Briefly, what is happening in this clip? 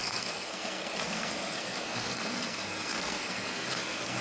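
Electric hand mixer running steadily with its beaters churning inside a hollowed-out pumpkin, a motor whir with a steady hum under it.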